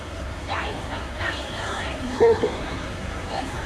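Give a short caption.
A long, loud hissing from the glass-sided car-delivery truck.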